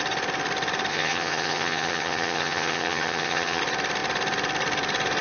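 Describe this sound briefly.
A steady machine-like whirring drone over hiss, unbroken.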